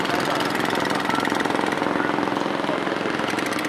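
Long-tail boat engine running steadily close by, with a fast, even putter, as the boat moves off under power.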